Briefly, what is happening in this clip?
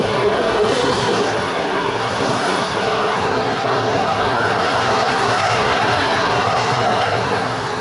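Boeing RC-135W Rivet Joint's four CFM F108 turbofan engines running as the jet taxis past.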